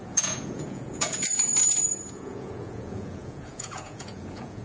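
Small steel tools clinking as they are handled and fitted into a machine chuck: a sharp clink just under half a second in, then a cluster of clinks with a bright ringing note lasting to about two seconds in, and a few lighter clicks near the end, over low, steady background noise.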